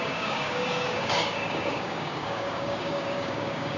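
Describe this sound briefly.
Steady background noise of a busy outdoor night market.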